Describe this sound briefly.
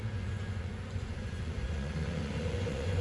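Heavy diesel engine of a wheel loader running steadily with a low rumble.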